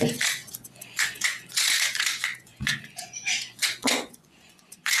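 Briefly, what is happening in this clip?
A 3x3 speedcube being turned fast in a solve: irregular bursts of quick plastic clicking and clacking as the layers are flicked.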